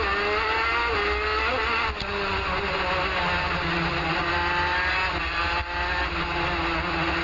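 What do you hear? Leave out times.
Two-stroke 125cc TM shifter kart engine at racing speed, heard onboard, its pitch climbing under acceleration and dropping back again and again through the lap.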